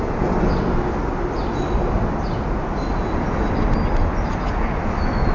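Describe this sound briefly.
Traffic crossing the Bloor Street bridge overhead makes a steady low rumble. Small birds chirp briefly, several times over it.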